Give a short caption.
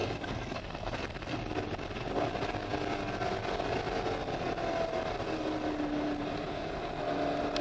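Chevrolet C5 Corvette Z06's LS6 V8, heard from inside the cabin while being driven on a race track.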